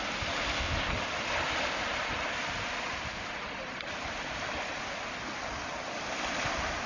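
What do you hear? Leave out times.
Ocean surf washing on a beach, a steady rushing.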